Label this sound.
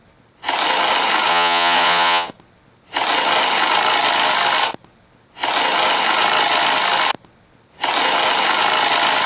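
dragonfly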